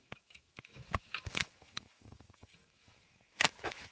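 A series of sharp clicks and knocks from the glass front doors of a terrarium being opened, with two louder knocks, one about a second in and one near the end.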